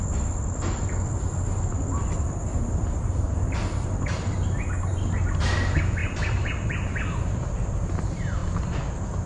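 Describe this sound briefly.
Tropical forest ambience.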